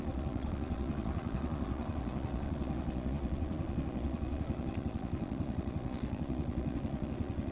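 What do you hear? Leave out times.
A small engine running steadily at an even speed: a constant low hum with a few fixed tones.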